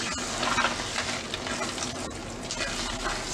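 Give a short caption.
A spoon stirring and scraping cornmeal that is cooking into a thick dough in a pan of hot tomato and sardine broth, with a light sizzle. Small irregular scrapes and knocks run through it.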